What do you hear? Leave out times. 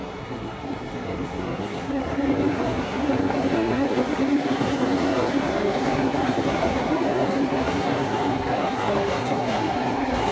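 Freight train hauled by an EF81 electric locomotive going through a station.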